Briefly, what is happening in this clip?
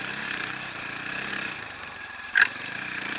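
Enduro motorcycle engine running under way.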